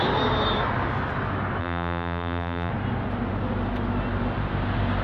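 Motorcycle engines running steadily: a low engine hum under a broad rush of noise.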